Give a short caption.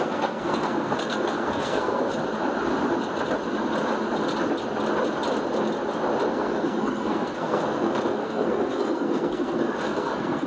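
Train running along the track: a steady rumble of wheels on rail, with scattered clicks and knocks from the running gear.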